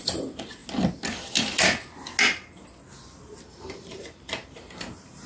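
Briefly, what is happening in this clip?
Telescopic trolley handle of a soft suitcase being pulled up and extended, with a few sharp clicks and knocks as its metal sections slide and catch.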